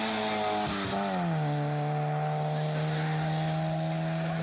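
Fiat Seicento rally car passing flat out on a wet road, engine held high with a hiss of tyres on the wet surface. The engine note drops about one and a half seconds in as the car goes by, then holds steady as it pulls away.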